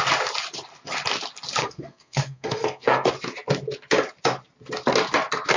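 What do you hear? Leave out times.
Hockey card box and foil-wrapped card packs being handled: quick clicks, taps and rustles of cardboard and wrappers.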